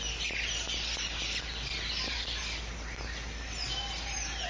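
Birds chirping and twittering over a steady low hum, with a few sharp clicks scattered through, the loudest about half a second in.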